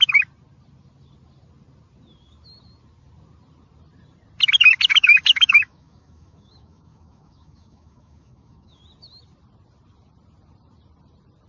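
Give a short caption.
Wild bulbul singing.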